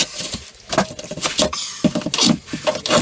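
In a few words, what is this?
hammer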